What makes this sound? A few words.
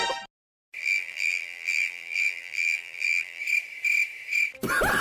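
chirping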